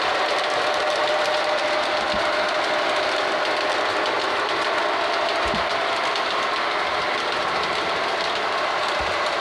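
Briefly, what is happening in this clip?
O gauge three-rail model trains running: a steady rolling rumble of metal wheels on the track with a fast stream of small clicks, under a steady motor tone.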